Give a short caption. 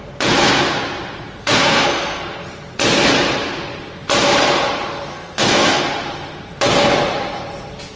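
Forearm strikes on a 'Kamerton Shilova' tuning-fork makiwara, a forearm-conditioning drill.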